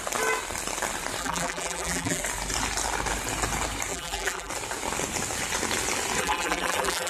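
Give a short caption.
Heavy rain pouring onto a flooded city street: a steady, dense hiss, with cars swishing through the standing water.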